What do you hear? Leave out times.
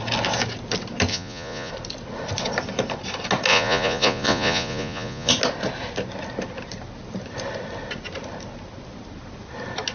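Plastic wire-harness connectors being handled and pushed into a refrigerator control board: irregular light clicks and rattling of the connectors and wires.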